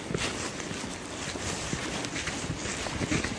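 Footsteps in snow: an uneven series of steps.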